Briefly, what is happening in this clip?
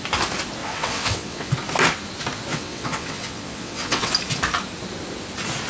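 Soft scuffs and rustles of movement across a wooden floor and tatami.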